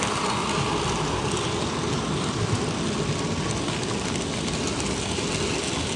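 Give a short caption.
OO gauge model goods wagons rolling along the track, their small wheels making a steady rumble and light clicking on the rails.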